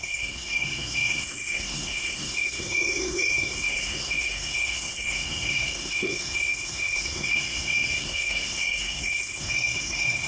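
Insects chirping: a steady high chirp pulsing about three times a second, under a higher shrill buzz that comes and goes in spells of a second or so.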